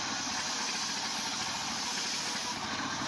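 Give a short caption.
Stationary diesel engine running steadily, belt-driving a homemade circular saw that rips a lamtoro (leucaena) log. A higher whine from the blade cutting the wood comes and goes several times as the timber is fed through.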